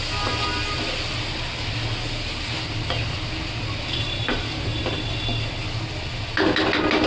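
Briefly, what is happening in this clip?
Chopped onion leaves and tomatoes sizzling in a non-stick wok.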